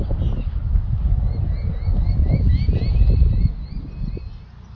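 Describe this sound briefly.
Wind buffeting the microphone.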